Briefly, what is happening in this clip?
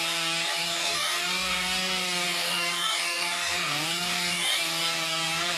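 Two-stroke chainsaw running at high revs while cutting mahogany, its engine note steady but dipping briefly a few times as the chain bites under load.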